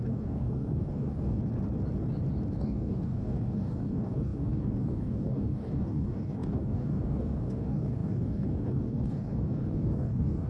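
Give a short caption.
Cabin noise inside an Airbus A340-600 airliner during its climb after takeoff: a steady, deep rumble of its four Rolls-Royce Trent engines and rushing air, unchanging throughout.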